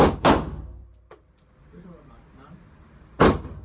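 Glock 9mm pistol firing three shots in an indoor range: two in quick succession, about a quarter second apart, right at the start, then a single shot about three seconds later, each followed by a short echo off the range walls.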